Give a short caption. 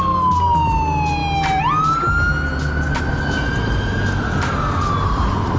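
Emergency vehicle siren wailing on a city street.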